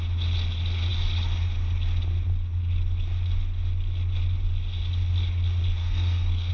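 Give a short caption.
Car driving along a street: steady low engine and road rumble with an even hiss higher up, heard from a camera on the car itself.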